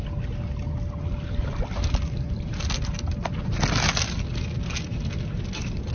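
Splashing from a hooked juvenile tarpon thrashing at the water's surface as it is landed, in a few short bursts, the loudest about four seconds in, over a steady low rumble.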